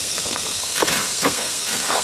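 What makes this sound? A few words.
hiss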